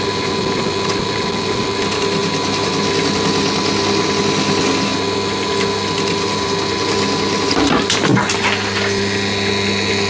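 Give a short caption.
Wood lathe motor running at a steady hum while a hand-held gouge cuts a spinning blank of crayon wax.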